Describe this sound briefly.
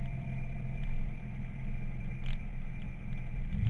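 Motorcycle engine running steadily while riding, under rushing wind noise on the camera's microphone.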